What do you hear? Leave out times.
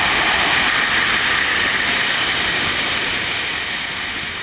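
Steady rushing wind and road noise on a camera mounted on a moving vehicle's bonnet.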